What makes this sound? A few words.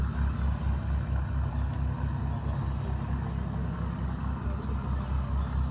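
engine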